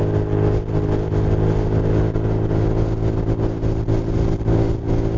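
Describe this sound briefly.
Chinese GY6 150cc scooter engine pulling under way.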